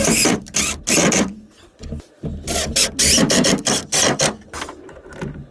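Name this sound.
cordless drill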